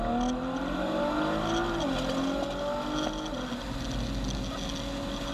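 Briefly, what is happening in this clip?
Modified 2014 Nissan GT-R's twin-turbo V6, with a 4-inch aftermarket exhaust, heard from inside the cabin while driven hard on a race track. The engine note climbs under acceleration and drops several times.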